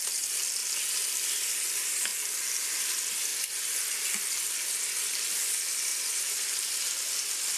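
Thick pork chops sizzling steadily in butter in an Instant Pot's stainless inner pot on the sauté setting as they are turned over, with a few faint clicks.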